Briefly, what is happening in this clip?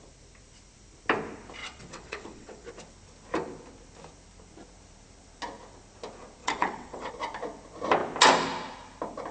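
Screwdrivers and a pick clicking, tapping and scraping at a bonnet gas strut's end fitting while the strut is fitted.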